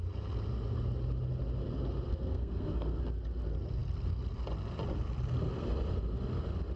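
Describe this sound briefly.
Demolition-derby car's engine heard up close from inside the car, running hard and revving up and down as it maneuvers, with a few brief throttle lifts.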